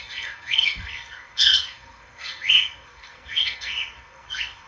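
A small bird chirping faintly in short, repeated calls, about one or two a second.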